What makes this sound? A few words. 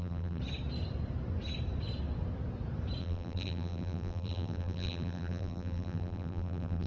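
baby bird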